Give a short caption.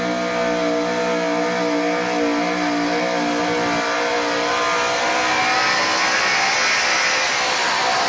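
Pickup truck engine at full throttle pulling a weight-transfer sled down the track.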